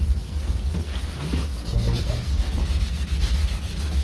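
A yellowed plastic car headlight lens being wet-sanded by hand with fine 2000-grit sandpaper: repeated back-and-forth rubbing strokes, over a steady low rumble.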